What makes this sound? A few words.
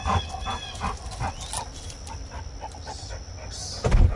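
dog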